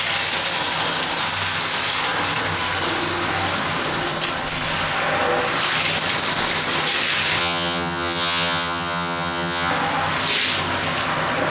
Sound effects > Objects / House appliances
Recorded that sound by myself with Recorder - H1 Essential